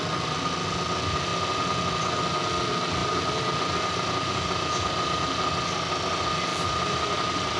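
A motor running steadily, with a constant high whine over a rushing hum.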